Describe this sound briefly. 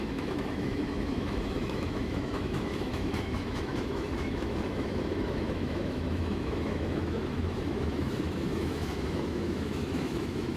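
Covered hopper and tank cars of a freight train rolling past at speed: a steady, loud rumble of steel wheels on rail, with runs of rapid clacking as the wheels pass over rail joints.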